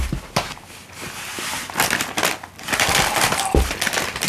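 Foil chip packet crinkling as a hand rummages inside it, a dense crackle for about a second in the middle, with a couple of dull thumps.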